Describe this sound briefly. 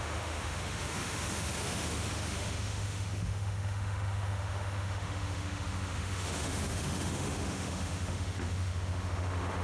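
Small ocean waves washing in over a pebble shoreline.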